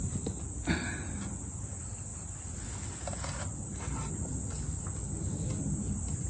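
Steady high-pitched drone of insects outdoors, with two soft knocks about half a second and just over half a second in.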